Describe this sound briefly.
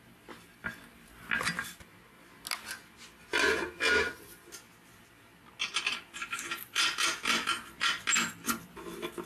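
A few scattered clicks.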